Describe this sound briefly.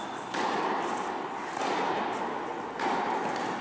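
Tennis rally.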